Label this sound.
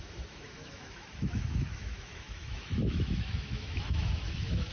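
bird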